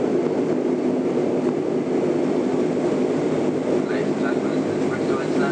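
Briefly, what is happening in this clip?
Cabin noise of a Dash 8-300 on the ground after touchdown: its twin Pratt & Whitney Canada PW123-series turboprops and propellers give a steady drone with a layered hum as the aircraft rolls out and taxis.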